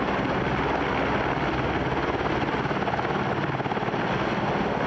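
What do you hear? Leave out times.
Westland EH101 Merlin helicopter, its three turbine engines and rotors running close by in a loud, steady drone.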